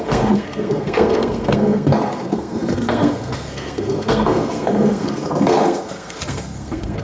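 Boots stepping slowly and irregularly on wooden floorboards, several walkers' footfalls overlapping.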